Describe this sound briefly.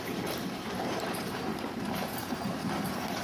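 Horses' hooves clip-clopping at a walk on a packed dirt street.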